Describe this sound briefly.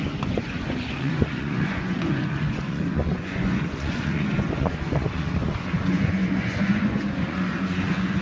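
Supermoto racing motorcycles running around the circuit, their engines revving up and dropping back again and again as the riders shift gears.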